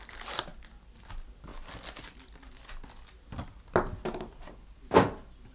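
A cardboard hobby box being opened and its foil-wrapped trading card packs crinkling and rustling as they are pulled out and handled, with a few sharper knocks; the loudest comes about four and a half seconds in.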